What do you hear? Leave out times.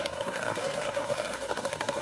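A 1991 Evinrude 3 hp twin-cylinder two-stroke outboard running steadily just after it catches, on a cold start after ten years in storage.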